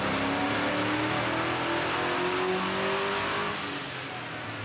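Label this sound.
truck engine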